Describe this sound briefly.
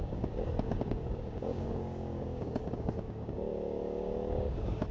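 KTM Super Duke's V-twin engine from onboard.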